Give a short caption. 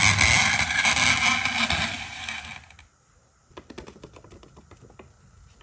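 Paper being handled.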